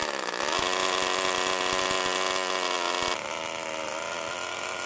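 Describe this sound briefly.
NR-200 miniature two-cylinder four-stroke gasoline engine running at high revs with a buzzing note like a pissed-off weed whacker. Two short bursts come first.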